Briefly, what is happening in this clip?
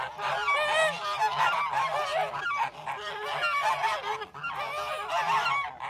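A flock of domestic geese honking without a break, many calls overlapping, with a brief lull late on.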